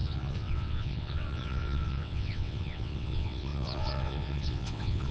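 Outdoor bird chorus: many short chirps and rising and falling calls, with a few longer whistled calls near the start and about four seconds in. A high pulsing tone repeats about every three-quarters of a second over a low, steady rumble.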